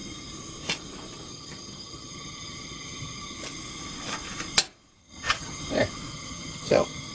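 Coleman Triton propane camp stove burner, just lit, running with a steady hiss. A sharp click comes about four and a half seconds in, followed by a brief drop to near silence.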